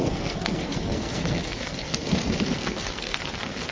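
Steady rain falling, with many individual drops ticking sharply over a low continuous rumble.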